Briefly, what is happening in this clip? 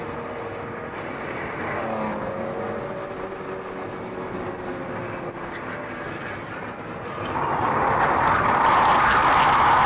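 Mitsubishi Lancer Evolution VIII's turbocharged four-cylinder engine running hard on track, heard from a hood-mounted camera in the wind.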